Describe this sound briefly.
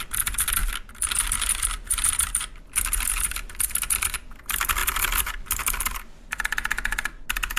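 Very fast typing on a mechanical keyboard.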